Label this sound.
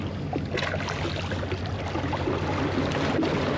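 waves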